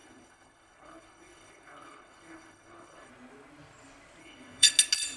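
A fork clinking against a plate, a few quick sharp clinks in about half a second, about five seconds in.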